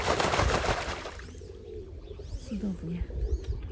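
Muscovy drake bathing, beating the water with its wings and body in a burst of splashing that fills the first second and a half. After it, a few high bird chirps and some low cooing calls are heard.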